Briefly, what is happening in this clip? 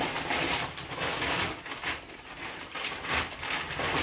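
Sheets of brown kraft paper and gift wrap rustling, crinkling and tearing as hands pull them open to unwrap a large, flat gift, with a dense run of crackles.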